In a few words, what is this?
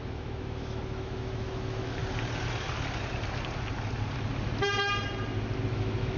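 car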